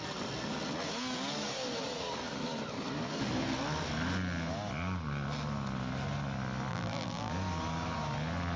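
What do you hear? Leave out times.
Several dirt bike engines revving hard, their pitches rising and falling and overlapping as the bikes climb a steep, loose dirt hill.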